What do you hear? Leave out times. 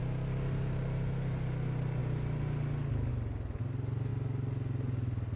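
Polaris Sportsman ATV engine running while riding a trail.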